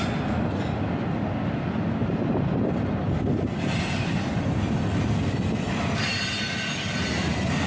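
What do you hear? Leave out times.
Double-stack intermodal freight train rolling past, its steel wheels on the rails making a steady rolling noise.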